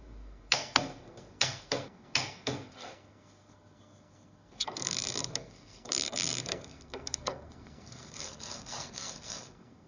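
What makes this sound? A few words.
hand tools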